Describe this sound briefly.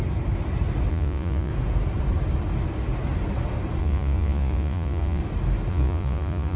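A car driving along a snow-covered road, heard from inside the cabin: a steady low drone of engine and tyre noise.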